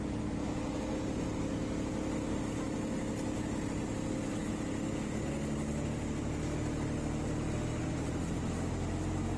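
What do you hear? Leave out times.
Engine of a John Deere Pro Gator utility vehicle running as it drives up a road, its pitch rising and falling with speed.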